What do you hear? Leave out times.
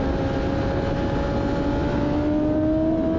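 Racing motorcycle engine at high revs, heard from on the bike with wind rushing over the microphone.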